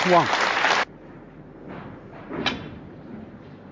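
Snooker arena audience applauding with a voice calling out over it, cut off abruptly about a second in. Then low room noise with one sharp knock past the middle.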